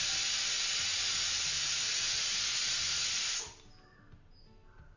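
Pressure cooker whistle: steam venting under the weight valve as a loud, steady hiss for a little under four seconds, then cutting off suddenly. This is one whistle, the sign that the cooker has come up to pressure.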